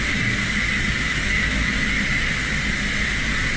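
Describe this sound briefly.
Steady background hiss and low hum with a faint constant high whine, with no distinct sound events: microphone and room noise on a live video call.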